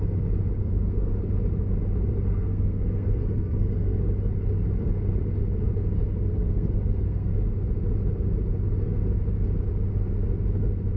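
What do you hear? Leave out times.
Class 153 single-car diesel multiple unit running steadily at speed, heard from inside its rear cab: an unbroken low rumble of the underfloor diesel engine and the wheels on the rails.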